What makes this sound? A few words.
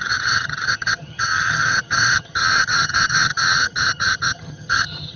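insect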